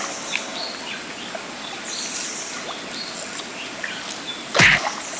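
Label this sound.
fishing lure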